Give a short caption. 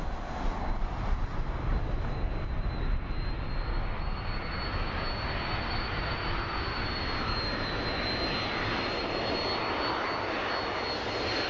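Airbus A330-300's twin GE CF6-80E1 turbofan engines on landing approach: steady jet noise with a high fan whine that slowly falls in pitch as the airliner flies past.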